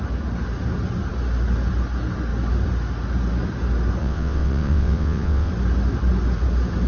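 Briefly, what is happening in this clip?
An ABB N5 rail car running on its line: a steady low rumble of the car in motion.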